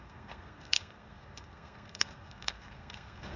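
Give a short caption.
Sharp, scattered clicks and knocks of dry wooden sticks being handled and set into the ground, about six in all.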